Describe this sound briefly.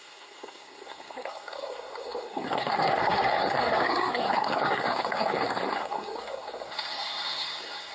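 Scuba diver's exhaled breath bubbling out of the regulator underwater.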